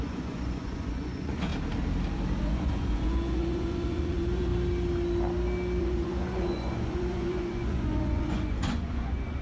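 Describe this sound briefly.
JCB 3CX backhoe loader's diesel engine working under load, its revs rising and falling repeatedly as it lifts and moves the bucket.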